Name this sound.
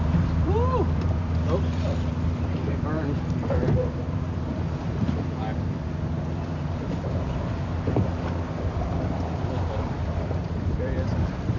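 boat motor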